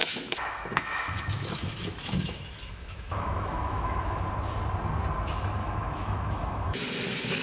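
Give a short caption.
Breaking an aluminium casting out of its crumbling mould.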